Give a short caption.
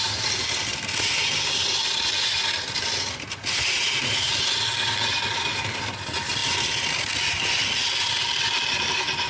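Wood lathe running with a steady low hum while a hand-held turning chisel cuts the spinning wooden workpiece.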